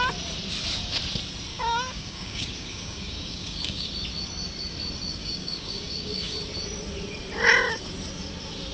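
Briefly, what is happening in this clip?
Kitten mewing.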